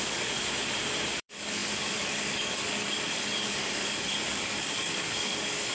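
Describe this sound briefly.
Steady machinery noise of an aluminium can production line.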